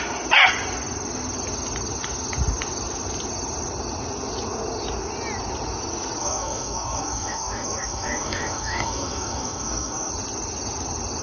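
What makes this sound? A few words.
animal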